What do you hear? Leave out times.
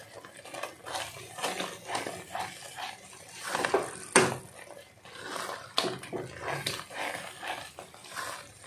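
A silicone spatula stirring and scraping a wet tomato-onion masala around a pot, with irregular scrapes and knocks against the pot.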